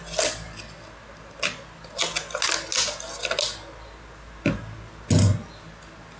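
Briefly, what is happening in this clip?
A cardboard box being opened and its paper and plastic packaging handled, in irregular bursts of rustling, crinkling and sharp clicks.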